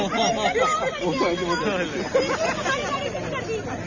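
Several people talking over each other at once, a heated, overlapping exchange of voices.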